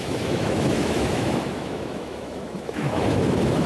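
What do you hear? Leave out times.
Surf.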